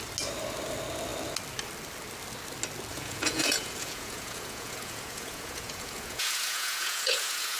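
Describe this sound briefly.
Hurricane oil lantern being handled and burning.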